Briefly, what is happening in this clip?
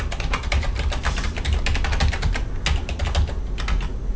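Typing on a computer keyboard: a run of quick, irregular keystrokes, fairly faint, as a terminal command is entered.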